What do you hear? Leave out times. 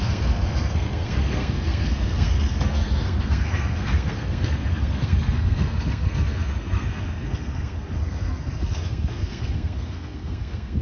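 CSX freight train's hopper cars rolling past.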